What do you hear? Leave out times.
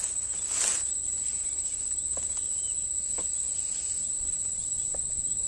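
Insects chirring steadily at a high pitch.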